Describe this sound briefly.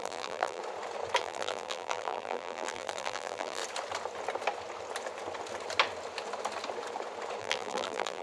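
Wood fire crackling on a fireplace grate: a steady soft hiss full of small crackles, with a handful of sharper, louder pops scattered through.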